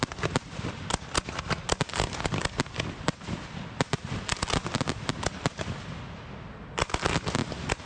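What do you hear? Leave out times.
Professional fireworks display firing a dense, continuous barrage of launches, aerial shell bursts and crackle.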